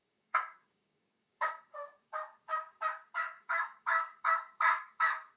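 A hunter's turkey call imitating a hen turkey. Two single notes, then a run of about eleven yelps at roughly three a second, a calling sequence meant to locate a gobbler that has gone quiet.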